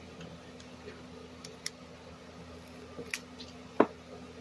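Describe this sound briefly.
Scissors snipping through a frozen freezer pop in its plastic sleeve: a few scattered clicks and snips.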